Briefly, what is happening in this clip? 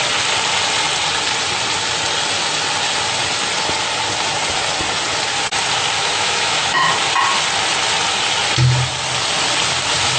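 Chicken and freshly added shredded carrots sizzling in hot oil in a wok, a steady hiss as they are stirred with a spatula.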